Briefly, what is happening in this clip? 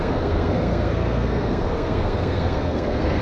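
Motorcycle engine running under a loud, steady rushing noise.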